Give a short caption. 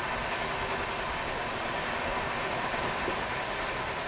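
Passenger train running along the line: a steady rumble of wheels on rail with a faint steady whine, heard from on board.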